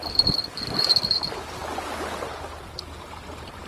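An insect's high, thin trill in two short bursts within the first second and a half, over a faint steady wash of water and wind.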